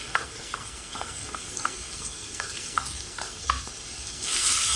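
Chopped ginger sizzling in hot oil in a pan, with a series of short sharp taps as a wooden spatula scrapes it off a bowl and knocks against the bowl and pan. The sizzle gets louder near the end.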